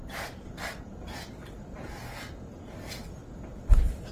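A pet brush stroking through a Jindo mix's coat, a soft swish about every half second, stopping about three seconds in. A loud, deep thump follows shortly before the end.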